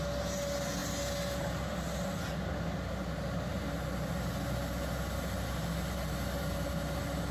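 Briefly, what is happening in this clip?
JCB tracked hydraulic excavator running steadily while digging a trench, its engine a continuous low hum with a higher steady tone that comes and goes.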